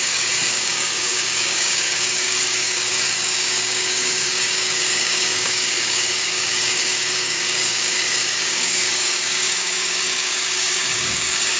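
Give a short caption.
Mori Seiki SH-503 horizontal machining center running inside its enclosure, with a steady hiss of coolant spray.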